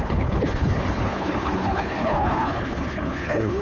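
Low, steady motor-vehicle rumble from the quad and the road beside it, with scattered voices. Near the end a rising tone starts and settles into a long, steady held note.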